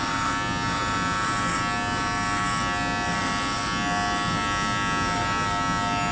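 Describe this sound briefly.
Philips Norelco Multigroom 7000 electric trimmer running with a steady electric buzz as it trims chest hair.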